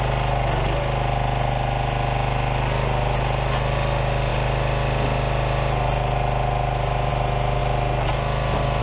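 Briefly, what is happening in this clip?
Small gas engine of a Craftsman 27-ton log splitter running steadily while its hydraulic ram pushes through a large firewood round.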